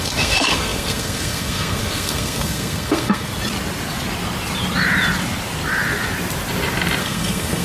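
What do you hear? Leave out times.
Dry sticks and straw rustling, crunching and knocking as they are handled and laid on a small wood campfire, with scattered sharp clicks. Two single sharp knocks come later, and the last part is a quieter steady outdoor background.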